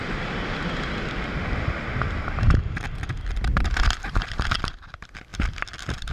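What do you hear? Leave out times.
Air rushing over a wrist-mounted camera's microphone as a parachutist glides in under canopy.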